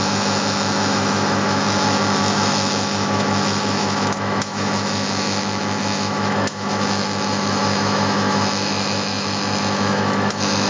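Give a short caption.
TIG welding arc burning steadily at the weld puddle, with a constant electrical hum and hiss from the torch and welder.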